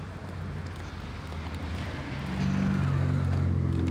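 A car driving toward the listener at close range, its engine hum rising in loudness from about halfway in and loudest near the end.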